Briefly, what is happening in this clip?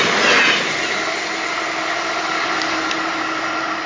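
ICE high-speed electric train passing close by at speed, its wheels clattering rhythmically over the track.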